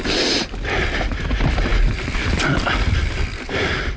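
Evil Wreckoning LB mountain bike descending a dirt forest trail: tyres rolling over dirt and leaf litter with irregular knocks and rattles from the bike, over a low rumble of wind on the microphone.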